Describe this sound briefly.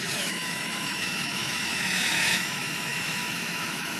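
Parkside cordless circular saw on a 4 Ah battery ripping through a thick timber beam with the blade fully buried. The motor whine wavers and sags in pitch as it labours under the load, over the steady noise of a dust-extraction vacuum.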